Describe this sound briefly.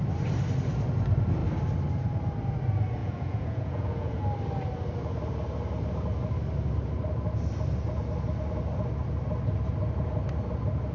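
Inside a 2009 NABI 40-foot transit bus under way: the Cummins ISL9 diesel engine and ZF automatic transmission run under a steady low road rumble.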